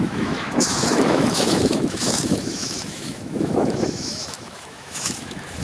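Wind buffeting the microphone in uneven gusts, with the rustle of footsteps through dry grass.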